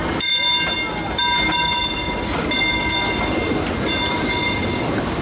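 Narrow-gauge steam train of the Disneyland Railroad rolling slowly past along a station platform: a steady rumble of locomotive and coaches under a steady high metallic squeal, which breaks off briefly near the start and fades in the second half.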